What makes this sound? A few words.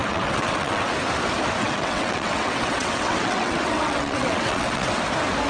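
floodwater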